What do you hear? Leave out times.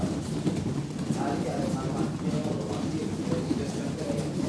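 Many children running barefoot on judo tatami: a steady stream of soft footfalls on the mats.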